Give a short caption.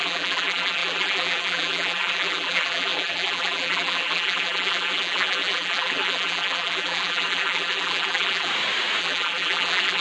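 Heavy rain pouring down in a steady, even rush.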